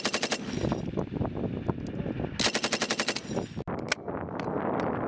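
Bursts of automatic fire from a 7.62 mm M240B machine gun: a rapid, evenly spaced burst ending about half a second in, scattered shots, and a second burst of about a second near the middle. A steady rushing noise follows for the last second or so.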